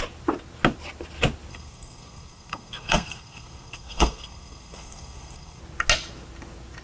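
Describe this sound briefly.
Plastic push-pin fasteners snapping into a Ford F-150's plastic radiator shroud as the panel is pressed into place.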